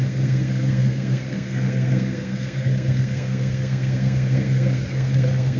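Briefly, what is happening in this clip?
Three outboard motors on an inflatable boat running steadily under way: a constant low hum, with water rushing along the hull.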